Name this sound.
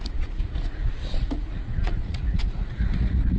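dog claws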